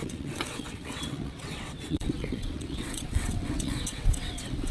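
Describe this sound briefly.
Ridge gourd being peeled and sliced into strips on a boti, the fixed upright blade of a Bengali kitchen: a run of short, crisp cutting clicks and scrapes.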